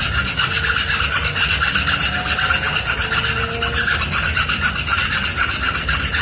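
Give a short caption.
Small hand file rasping steadily against the cut end of an air rifle's barrel shroud, working around the inside edge at an angle to deburr it: cleaning off the shavings left after the shroud was cut shorter.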